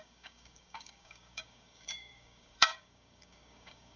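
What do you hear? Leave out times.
Metal tongs clicking and tapping against an enamelware bowl as bacon is dropped in, with light ringing clinks.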